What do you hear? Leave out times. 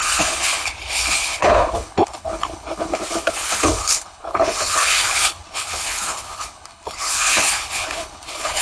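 A plastic squeegee card rubbing and scraping in repeated strokes across a TPU screen protector film on a phone screen while the film's backing liner is peeled away, with a few sharp clicks and taps.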